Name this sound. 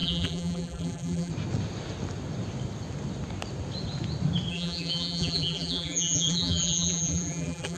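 bird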